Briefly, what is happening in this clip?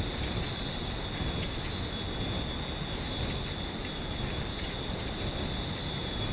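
Steady, high-pitched chorus of insects trilling on and on at dusk, with no pause.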